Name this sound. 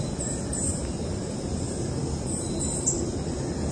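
cat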